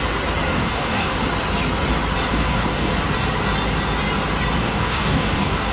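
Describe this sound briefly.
Transit bus engine running as the bus rolls slowly past, a steady low-pitched drone.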